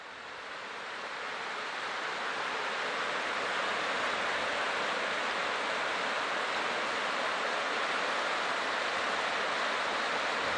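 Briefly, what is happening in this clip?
Flood Geyser's boiling pool surging in eruption preplay.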